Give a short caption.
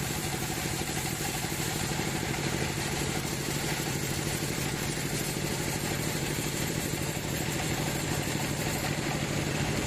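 Large band sawmill running steadily as its blade cuts lengthwise through a big teak log; a continuous loud machine sound with no pauses or changes.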